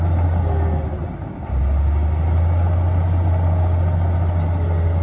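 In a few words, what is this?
bulldozer engine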